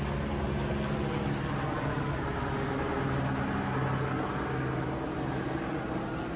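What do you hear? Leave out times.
A large engine passing.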